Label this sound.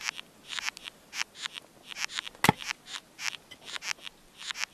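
loon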